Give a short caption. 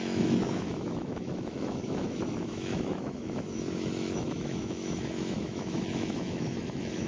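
1/3-scale Fokker DR1 model's propeller engine running, ticking over steadily.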